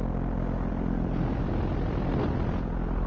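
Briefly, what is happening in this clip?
Small propeller aircraft's piston engine droning steadily in flight, heard on board over the rush of wind.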